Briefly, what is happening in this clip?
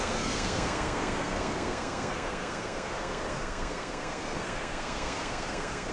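Gulf surf washing onto a sandy beach in a steady, swelling rush, with strong wind rumbling on the microphone.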